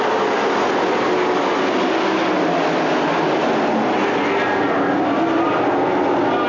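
A field of IMCA dirt-track race trucks running together, their engines making a loud, steady din.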